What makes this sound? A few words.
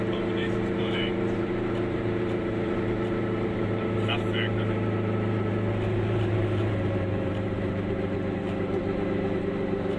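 car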